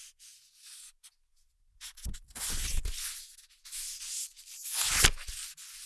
Sound effects > Objects / House appliances
FLIPPING BOOK PAGES
Little recording of me flipping through some book pages.
book, pages, paper, read